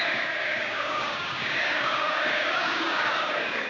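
Stadium crowd of football supporters chanting together, a steady loud mass of voices with no single voice standing out.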